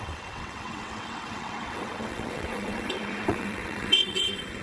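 Steady car and traffic noise with a constant engine hum. A click comes about three and a half seconds in, and a brief pitched toot like a car horn sounds near the end.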